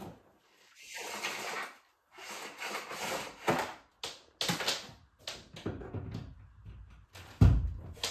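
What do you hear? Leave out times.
Scattered plastic clicks, knocks and rustles as a bagless canister vacuum cleaner's hose and wand are handled and fitted together.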